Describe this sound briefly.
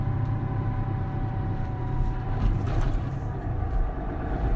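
Mercedes-Benz Citaro Facelift city bus heard from on board.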